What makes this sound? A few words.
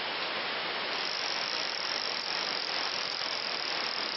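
insect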